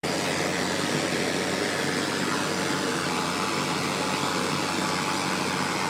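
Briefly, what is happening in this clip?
Gas blowtorch burning with a steady noise as it melts the bitumen at an asphalt roofing membrane seam.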